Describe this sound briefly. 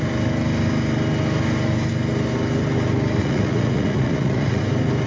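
IPSO 25 lb commercial front-loading washing machine running a hot wash: a steady motor hum, with water and suds churning in the turning drum.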